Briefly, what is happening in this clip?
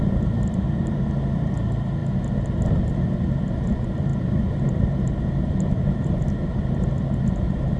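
John Deere lawn tractor engine running steadily, a constant hum, as the tractor pushes snow with its front blade.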